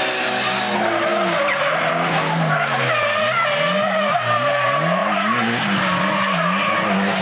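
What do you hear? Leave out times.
Nissan S14 Silvia drifting: its engine's pitch rises and falls over and over as the revs swing with the throttle, while the tyres squeal and skid.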